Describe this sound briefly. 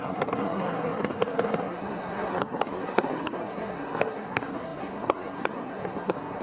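Aerial firework shells bursting in rapid succession.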